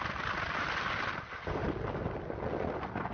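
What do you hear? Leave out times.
Road and wind noise of a car driving.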